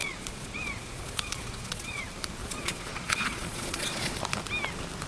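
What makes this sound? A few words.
bird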